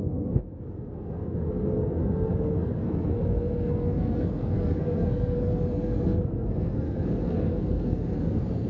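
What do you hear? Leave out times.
Steady cabin noise of an Airbus A321 in flight: the constant drone of its jet engines and rushing air.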